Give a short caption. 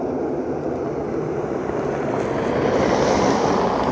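Jet engines of a B-21 Raider stealth bomber flying past low just after takeoff.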